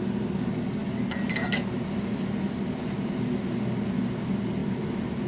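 A clear plastic food container clinks and knocks a few times, about a second in, as it is lifted off an electric mandoline chopper and handled over a pot. A steady low hum runs underneath.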